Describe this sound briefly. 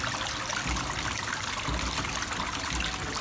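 Water trickling and splashing steadily down a small rock waterfall feature into a pond.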